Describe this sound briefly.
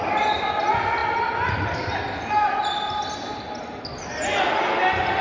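Basketball being dribbled and bounced on a hardwood gym floor, with high squeaks from sneakers and indistinct shouting from players and the bench, all echoing in the large gym.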